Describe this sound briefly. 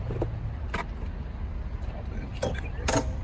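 Scattered clicks and knocks of hand work in an engine bay: loosened bolts being taken out and the plastic engine cover of a Ford 2.7 L EcoBoost being lifted off.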